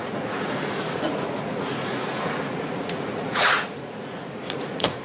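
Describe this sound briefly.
Steady fan-like shop background noise.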